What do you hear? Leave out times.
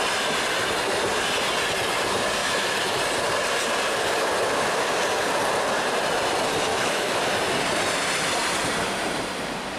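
A passenger train hauled by an EP2K DC electric locomotive passing close by.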